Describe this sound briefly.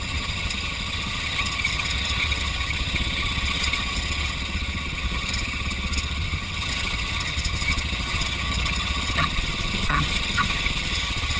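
Motorcycle being ridden along a rocky dirt trail: a steady engine rumble and running noise.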